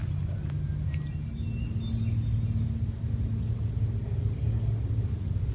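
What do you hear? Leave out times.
Outdoor ambience at a pond.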